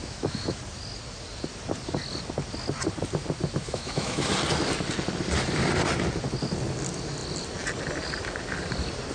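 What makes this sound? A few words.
insect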